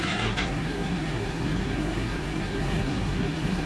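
Steady low mechanical hum made of several steady low tones, even in level throughout.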